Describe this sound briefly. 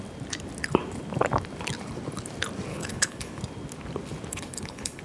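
Crisp, irregular cracks and snaps of mala crayfish shells being broken and peeled by gloved hands, mixed with close-miked chewing.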